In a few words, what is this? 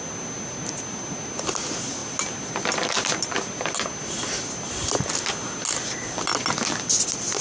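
packaging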